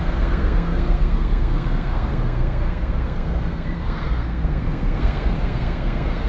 Zhuzhong Station, 新竹縣竹東鎮 - Construction sound
In the station hall, Construction sound